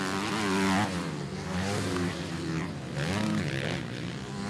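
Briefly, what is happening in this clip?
Motocross dirt bike engines revving hard and dropping off again and again as riders accelerate out of corners and over jumps, the pitch rising and falling many times.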